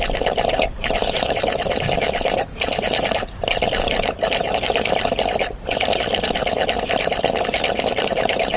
A gurgling irrigation pipe on a hillside in rural Japan.